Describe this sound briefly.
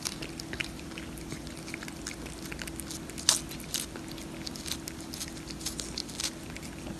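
Cat licking puree treat from a squeeze tube: faint, quick wet clicks and smacks of the tongue, irregular.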